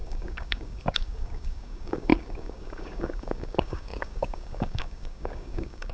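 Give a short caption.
Close-miked chewing and mouth sounds of someone eating soft chocolate-glazed mousse cake, with irregular small clicks throughout.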